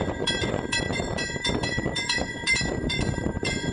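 Level crossing warning bells start ringing about a third of half a second in, struck repeatedly at about two to three strikes a second, the crossing's warning signal that a train is approaching. A low wind rumble on the microphone runs underneath.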